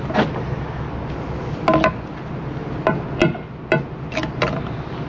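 Concrete lintel being tapped down into its mortar bed to bring it level: about nine sharp, ringing knocks from a metal tool, several in quick pairs.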